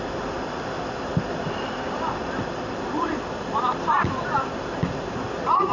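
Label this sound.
football match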